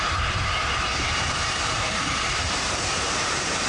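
Steam locomotive moving slowly past at close range: a steady loud hiss of escaping steam over a low, uneven rumble.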